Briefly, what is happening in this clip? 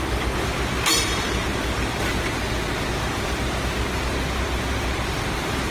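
Mack MR garbage truck's diesel engine idling steadily.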